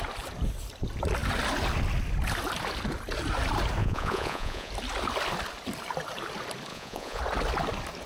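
Water splashing and lapping around a kayak on a river, with wind rumbling on the microphone.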